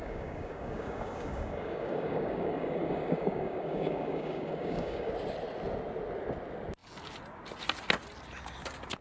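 Skateboard wheels rolling over concrete, a steady rumble that cuts off abruptly about seven seconds in. After the cut, a few sharp clacks and knocks come from the board as a rider stands and balances on it.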